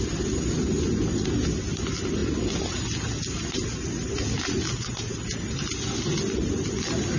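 Beef sirloin steaks sizzling on a wire-mesh grill over charcoal: a steady hiss dotted with scattered sharp pops and crackles, the loudest about three and a half seconds in.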